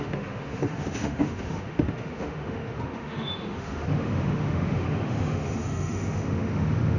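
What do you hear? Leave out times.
Steel scraper blade scraping rust and dirt off a rusty metal tray: scratchy rasping with scattered clicks and knocks.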